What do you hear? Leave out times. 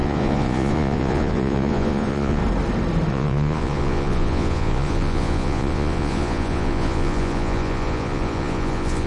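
Dennis Trident 2 double-decker bus running, heard on board: steady diesel engine and drivetrain rumble.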